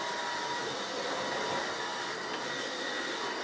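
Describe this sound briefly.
Vacuum cleaner running steadily with a high whine, with a few sharp knocks as it is pushed about.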